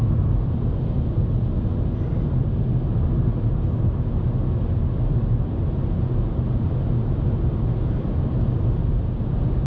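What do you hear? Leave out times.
Steady in-cabin noise of a 2019 Volkswagen Polo 1.0 TSI on the move: its three-cylinder turbo petrol engine with road and wind noise coming through, a low rumble with a fainter hiss above it. The cabin is not very quiet, as the car's noise insulation is not great.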